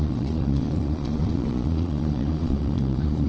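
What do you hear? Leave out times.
Steady low rumble of engines and airflow heard inside the passenger cabin of a Boeing 787-9 Dreamliner during take-off.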